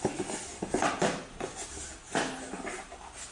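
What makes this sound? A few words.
packaging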